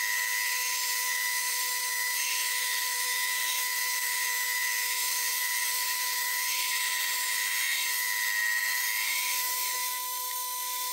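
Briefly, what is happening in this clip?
TOS milling machine running, its sound sped up tenfold into a faint, steady high-pitched whine.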